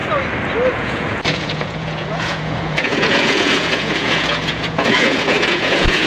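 Rushing floodwater and wind noise on the microphone. About one and a half seconds in, the sound cuts abruptly to a steady low hum under the noise, which grows louder from about three seconds in.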